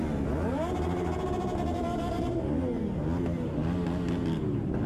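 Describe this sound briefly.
Several motorcycle engines idling and being revved in a slow traffic jam, pitch repeatedly rising and falling as throttles are blipped.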